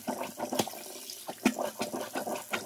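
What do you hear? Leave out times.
Water running and splashing in a sink, with many small sharp clicks and knocks scattered through it.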